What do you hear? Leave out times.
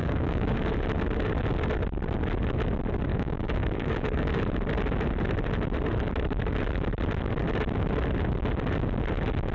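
Loud, steady wind rush over the microphone of a camera on a bicycle speeding downhill.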